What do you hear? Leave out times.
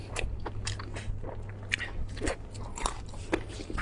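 Close-miked eating of roast meat: a person biting and chewing with mouth-noise, short crunchy bites and several louder wet chewing bursts. A steady low hum runs underneath.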